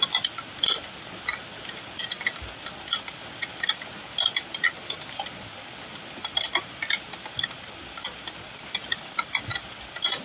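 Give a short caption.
Raindrops striking the metal casing of a window air conditioner.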